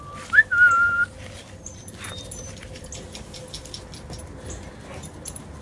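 American bully puppies playing and wrestling on dirt and grass, with scattered scuffs and clicks of paws. Under a second in comes a high-pitched note that rises and is held for about half a second, the loudest sound here.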